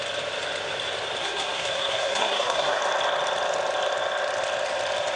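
Model diesel locomotive sound from a Proto 2000 E7A's QSI sound decoder, a steady engine sound through the model's small speaker, mixed with the mechanical rattle of the model train running on the track. It grows a little louder about one and a half seconds in as the train passes close by.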